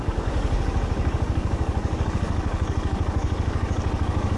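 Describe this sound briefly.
Royal Enfield Himalayan's single-cylinder engine running at low speed through town.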